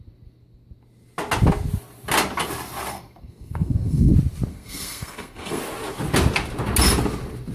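Knocks and clatters of a metal baking sheet being set down on the cast iron grates of a gas stove, starting about a second in, with the loudest knock near the end.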